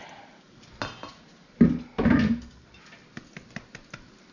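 Salad spinner's plastic basket knocking against a stainless steel bowl as broccoli florets are tipped out. There is a knock about a second in, a louder clatter near two seconds, then a few light ticks.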